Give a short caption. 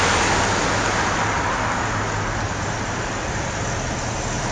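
Pickup truck driving past on a paved road.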